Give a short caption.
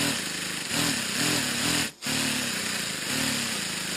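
Homemade plexiglass V8 compressed-air engine running.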